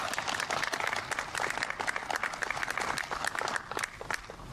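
Several people applauding with dense hand claps, which thin out and stop about four and a half seconds in.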